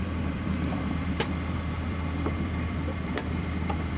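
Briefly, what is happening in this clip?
A steady engine hum, like a machine idling, with a few sharp knocks of wooden blocks being set against the rail under a locomotive driving wheel.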